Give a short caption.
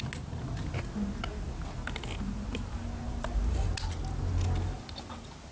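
Light crackles and clicks of clear plastic film being handled.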